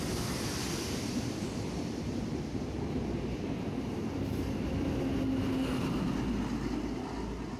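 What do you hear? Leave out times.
NSW TrainLink XPT diesel passenger train passing at speed, its engine rumble and wheel-on-rail noise going on throughout.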